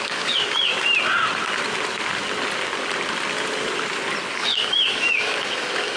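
A bird calling twice, each call a quick run of short falling chirps, about half a second in and again near five seconds, over a steady outdoor hiss.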